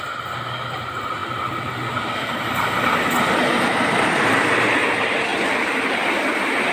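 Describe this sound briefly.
A diesel locomotive hauling a train of stainless-steel passenger coaches approaches and passes.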